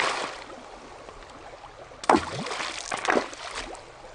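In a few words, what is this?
water splash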